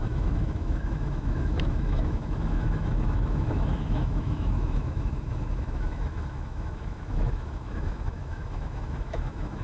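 Steady low rumble of a moving car's engine and tyres, as picked up by a dashcam inside the car, with a couple of faint clicks. It cuts off suddenly near the end.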